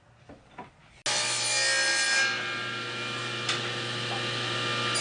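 Table saw running and cutting a wooden board, which the owners believe is teak: a loud, steady whine and hum that starts abruptly about a second in, its high hiss easing off in the middle and returning near the end. Before that, faint room tone with a few small clicks.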